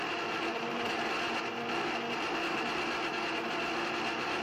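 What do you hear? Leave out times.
Electric countertop blender running steadily as it purees guava into juice.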